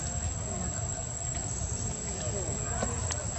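Outdoor background noise: a steady low rumble with faint, distant voices, and a single short click a little after two and a half seconds in.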